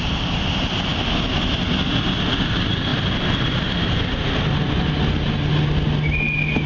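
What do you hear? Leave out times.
An EP09 electric locomotive and its passenger coaches pass close by at speed, their wheels running loud and continuous over the rails. A steady high-pitched squeal from the wheels runs throughout.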